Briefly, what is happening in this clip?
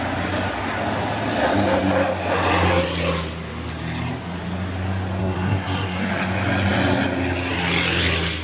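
Racing trucks' diesel engines running hard on the circuit, their drone swelling and easing as the trucks come down the straight.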